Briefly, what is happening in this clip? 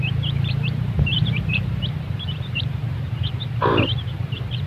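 A brood of chicks peeping nonstop in quick, high chirps while pecking at rice, with a hen clucking now and then.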